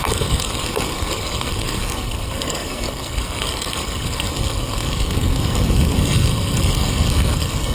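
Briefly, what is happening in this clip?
Bicycle rolling along a gravel trail: a low rumble of tyres on crushed stone that swells and eases in waves.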